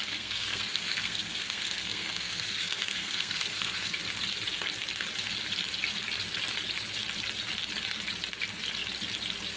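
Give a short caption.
Masala-coated sardines sizzling in hot oil in a dosa pan as more fish are laid in: a steady frying hiss.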